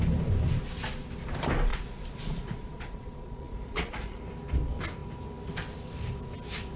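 Off-camera handling noises on a desk: a sharp knock a little under one and a half seconds in, the loudest sound, then a couple of lighter taps and clicks, with some soft rustling.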